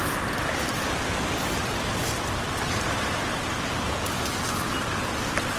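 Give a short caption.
Steady wind noise on the microphone over a low, even rumble, with no distinct engine note or knocks standing out.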